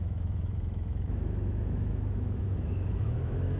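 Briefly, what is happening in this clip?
Motorcycle engine running at low speed with a steady low hum as the bike is ridden slowly onto a ferry vehicle deck.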